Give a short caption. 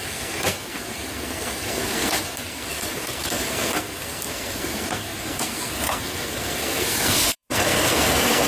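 Running stream water with a steady rush, broken by several abrupt cuts. In its quieter middle stretch come many short, sharp clicks and knocks.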